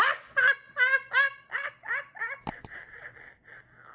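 A woman laughing hard: a quick run of high-pitched 'ha' bursts that softens into breathy giggles. Two sharp clicks sound about two-thirds of the way through.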